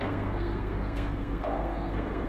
Berlin, Sybelstreet, construction - berlin, sybelstreet, construction
Outside on the street. The sound of a bigger house construction on a cold winter morning.
soundmap d - social ambiences and topographic field recordings
Berlin, Germany, 7 February